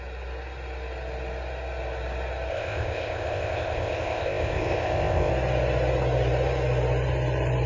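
Belarus tractor's diesel engine running steadily under load while pulling a plough through the soil, getting louder as the tractor comes closer.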